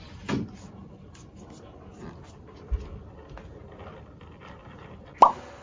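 A few soft thumps of bare feet on a wooden floor, then a single loud, sharp knock that rings briefly, about five and a half seconds in.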